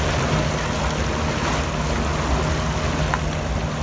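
Lagoon water lapping at the edge of the pavement, with a steady wash of noise and a steady low hum under it.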